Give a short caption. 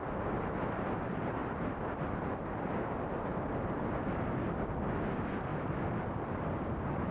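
Steady wind noise buffeting the microphone of a camera on a moving motorbike, with the ride's road and engine sound blended into it and no clear engine note standing out.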